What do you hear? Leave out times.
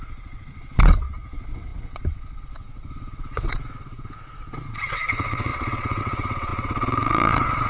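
A Honda dirt bike's engine runs at idle while the bike lies on its side.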